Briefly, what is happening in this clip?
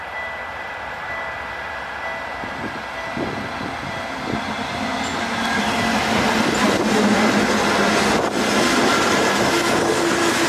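GE C36-7i diesel locomotive, with its 16-cylinder engine running, approaching and passing at speed with a freight train of tank cars.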